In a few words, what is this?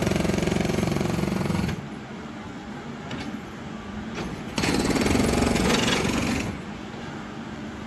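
hydraulic hammer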